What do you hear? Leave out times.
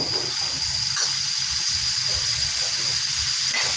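Shredded young papaya stir-frying in a wok with a steady sizzle.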